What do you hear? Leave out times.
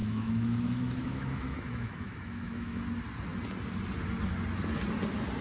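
A motor running with a low, steady hum and rumble, its pitch drifting slightly.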